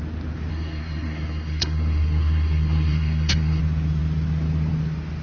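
A low, steady motor-vehicle engine hum that swells about two seconds in and eases off near the end. Two short sharp clicks come through it.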